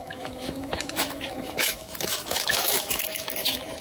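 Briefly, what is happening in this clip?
Komodo dragon feeding: faint, irregular crunching and tearing clicks as its jaws work on prey.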